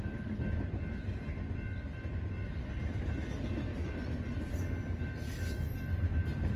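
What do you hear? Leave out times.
Double-stack intermodal container cars of a BNSF freight train rolling past.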